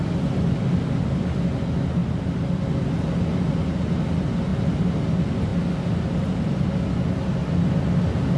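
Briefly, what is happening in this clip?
Steady low drone of a ship's engines and deck machinery, unchanging throughout, with a faint steady hum above it.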